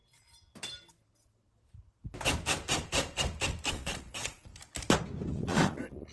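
Cordless drill spinning a hole saw through a corrugated steel wall panel, with a rapid clattering chatter that starts about two seconds in and stops near the end.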